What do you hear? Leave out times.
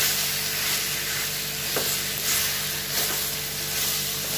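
Potato pieces sizzling in hot oil and spices in a frying pan while a wooden spatula stirs and scrapes them, with a steady frying hiss broken by soft scrapes of the spatula on the pan.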